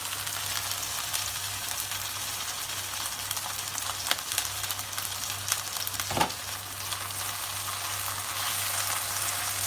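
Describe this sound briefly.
Oysters and sliced shallots sizzling in hot oil in a frying pan as they are stirred with a spatula. A few sharp clicks of the spatula on the pan can be heard.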